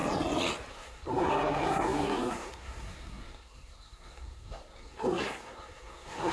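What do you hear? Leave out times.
Lions growling during a struggle with a waterbuck in a river, with water splashing and churning.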